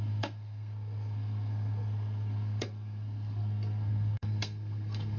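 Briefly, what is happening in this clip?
Meat cleaver chopping pork leg on a round wooden chopping board.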